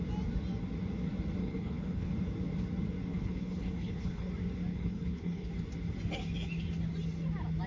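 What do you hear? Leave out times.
Cabin noise of a WestJet Boeing 737 taxiing.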